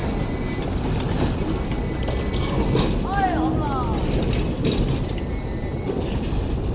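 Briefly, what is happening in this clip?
Hong Kong double-decker tram passing close by on steel rails, its wheels and running gear rumbling and clanking steadily over the track.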